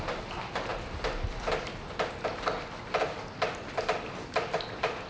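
Footsteps crunching and knocking on a debris-strewn concrete floor, about two steps a second.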